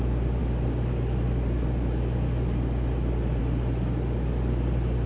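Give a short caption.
Steady low machine hum with a constant rumbly haze and no change in level: background equipment or ventilation running.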